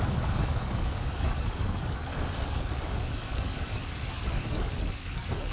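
Wind rumbling on the microphone of a camera on a moving bicycle, a steady low buffeting that covers any road noise.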